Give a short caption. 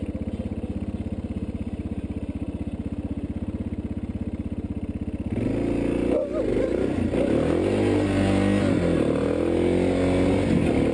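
Motorcycle engine running while riding, with wind noise over the microphone in the first part.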